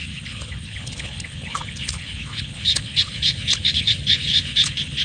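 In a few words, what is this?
animal chorus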